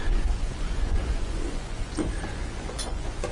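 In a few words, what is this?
clicks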